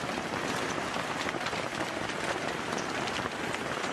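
Hail coming down: a dense, steady hiss made of many small ice pellets striking surfaces in quick succession.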